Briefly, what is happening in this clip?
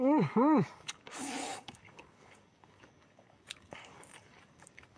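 Close-up eating sounds: noodles slurped in short hissing sucks, chewing, and small scattered clicks, with quiet stretches between.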